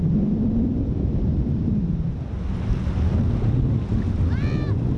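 Wind buffeting the microphone over the wash of shallow surf on a sandy beach. A brief high-pitched call rises and falls near the end.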